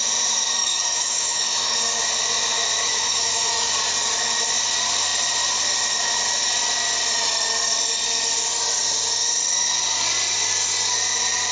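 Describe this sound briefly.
Revell White Wolf RC helicopter's electric motor and rotor running, a steady high whine as it lifts off and hovers.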